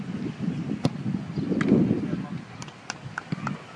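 Indistinct voices murmuring in the background, with one sharp knock about a second in as a football is kicked. A few short high-pitched sounds come through near the middle.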